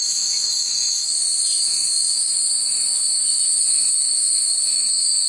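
Cicadas buzzing in a loud, steady, high-pitched drone that shifts slightly higher about a second in.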